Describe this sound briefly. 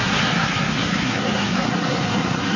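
An engine running steadily at idle close by, its note unchanging, with indistinct voices over it.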